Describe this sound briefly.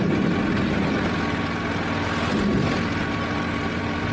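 Low rumbling of the erupting Anak Krakatau volcano, steady.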